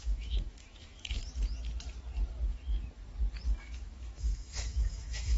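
Footsteps with twigs and dry leaves crackling underfoot while walking through scrub, with low buffeting on the microphone and a few faint bird chirps.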